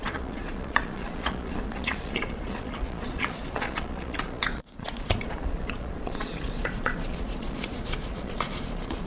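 A person chewing and biting food close to the microphone, with many small irregular clicks and taps. The sound drops out for an instant about four and a half seconds in.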